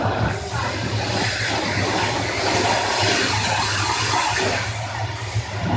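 Pressure washer jet spraying a concrete pool floor: a steady loud hiss of water under high pressure, with a steady low hum underneath.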